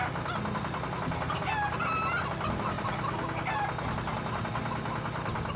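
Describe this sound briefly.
Chickens clucking in short, repeated calls over a steady low engine rumble.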